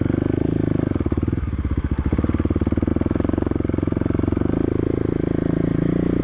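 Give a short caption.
Kawasaki KLX250's single-cylinder four-stroke engine running under way off-road.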